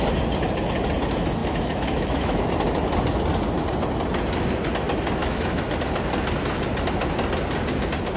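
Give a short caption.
R62A subway train running along an elevated steel track, its wheels rumbling and clacking over the rail joints.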